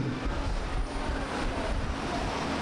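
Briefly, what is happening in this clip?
A congregation praying aloud together: many overlapping voices in a loud, dense din.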